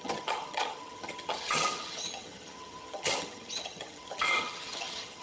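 A Dodge SUV's starter solenoid and relays clicking as the key is turned on a drained battery that is too flat to crank the engine. It is a series of sharp clicks, the loudest two about one and a half seconds in and about four seconds in.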